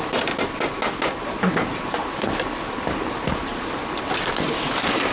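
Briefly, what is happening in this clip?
Scattered light clicks and taps of split bamboo strips being handled as a bamboo lattice frame is assembled.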